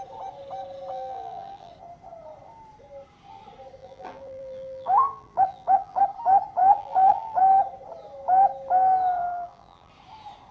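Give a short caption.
Bangkok-type zebra dove (perkutut) cooing.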